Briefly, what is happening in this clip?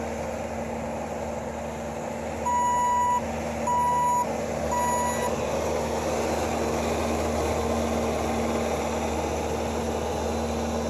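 Bobcat compact track loader's diesel engine running steadily.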